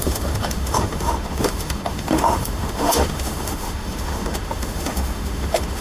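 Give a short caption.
Wiring rustling and plastic clicking and knocking as a Sony XAV-AX6000 head unit in its dash kit is pushed into a Jeep Wrangler JK's dash opening, with a few sharper knocks.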